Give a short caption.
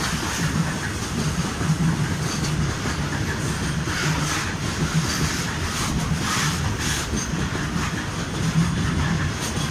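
Rake of BCNA covered freight wagons rolling past close by, their wheels clattering rhythmically over rail joints above a steady low rumble. The sound swells as the last wagons and the brake van go by.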